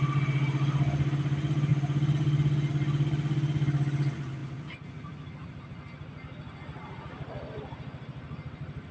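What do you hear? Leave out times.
An engine running steadily at idle.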